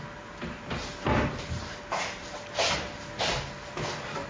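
A series of about six short, sharp knocks and clunks, roughly one every half second to second, the loudest about a second in, over a faint steady hum.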